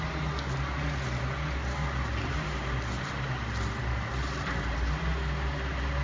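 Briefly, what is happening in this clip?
Log truck's diesel engine running under a knuckle-boom grapple loader, its pitch rising and falling again and again as the hydraulic crane lifts and swings logs.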